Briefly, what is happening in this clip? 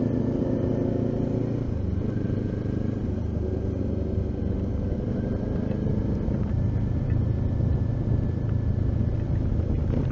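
Kawasaki Ninja 400's parallel-twin engine heard from on board while riding on a wet road.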